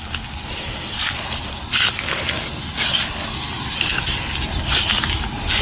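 Outdoor field ambience: a steady low rumble with short, faint chirps and clicks scattered throughout.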